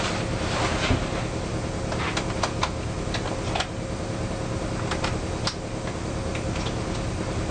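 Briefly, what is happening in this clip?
Scattered small clicks and taps of a hand tool working screws out of the intake side of an outboard V-6 powerhead, over a steady background hum.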